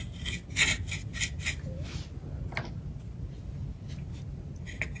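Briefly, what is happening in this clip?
A flat paintbrush dry-brushing paint onto a plastic model.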